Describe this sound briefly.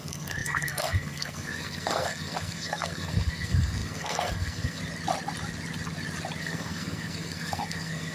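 Small water sounds: gentle lapping and trickling.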